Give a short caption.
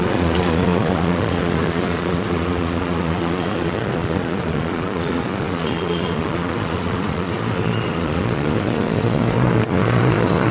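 Busy city street traffic dominated by bus engines running close by.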